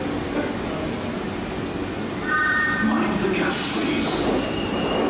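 London Underground 1992 stock tube train moving slowly along the platform, with steady running noise. A brief whine of a few steady tones comes near the middle, then a loud hiss of air about three and a half seconds in.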